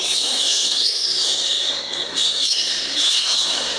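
Badminton doubles play on an indoor court: shoes squeaking and scuffing on the court floor, with the odd shuttlecock hit. The sounds come as a run of short, high squeaks and scrapes that start and stop several times.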